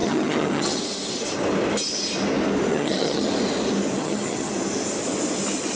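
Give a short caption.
Freight train of autorack cars rolling past at close range, a steady loud rumble and clatter of steel wheels on rail with occasional clacks.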